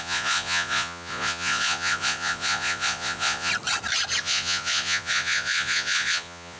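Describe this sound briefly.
Hand saw cutting wood in fast, rhythmic strokes, in three bouts.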